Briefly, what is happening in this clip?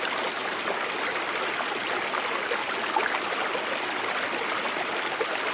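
Creek water flowing, a steady rushing that fades in gradually and grows louder.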